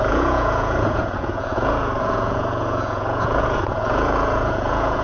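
Suzuki DR-Z400S single-cylinder four-stroke engine pulling in first gear over rocky, technical trail, its pitch rising and falling as the throttle is worked.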